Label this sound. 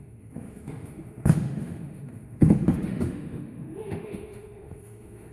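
ball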